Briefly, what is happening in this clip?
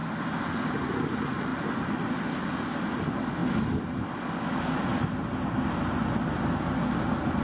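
White Farm Equipment 4-270 four-wheel-drive tractor's diesel engine running steadily under load as it pulls a grain cart, together with a corn combine running and unloading alongside.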